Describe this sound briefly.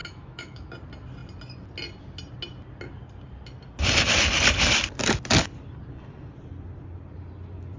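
Crisp Japanese seafood snacks and their plastic packets being handled by hand.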